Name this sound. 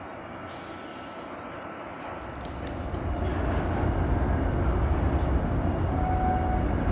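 rumble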